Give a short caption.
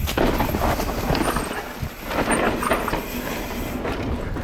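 Mountain bike riding fast down a dirt trail: wind buffeting the camera microphone over the rumble and rattle of tyres and bike on rough ground.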